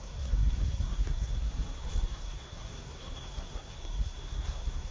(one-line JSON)
{"title": "Camino de Torrejón de Velasco a Valdemoro, Torrejón de Velasco, Madrid, Spain - Night field recording", "date": "2018-08-02 02:30:00", "description": "Night promenade field recording\nUnpaved gravel road (plus eventual dog)\nZoomh1 + Soundman – OKM II Classic Studio Binaural", "latitude": "40.21", "longitude": "-3.72", "altitude": "614", "timezone": "GMT+1"}